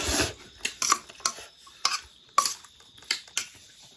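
Metal spoon clinking and scraping against a stainless steel plate while eating, about seven irregular sharp clicks, a couple of them with a brief ring.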